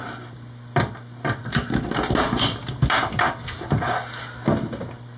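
Punch-down tool snapping as it seats twisted-pair wires into the slots of a CAT5e keystone jack. It makes a string of sharp, irregularly spaced clicks, the loudest about two seconds in.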